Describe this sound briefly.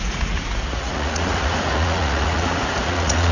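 Rain falling on soil and plant leaves, with scattered sharp drop clicks over a steady low rumble.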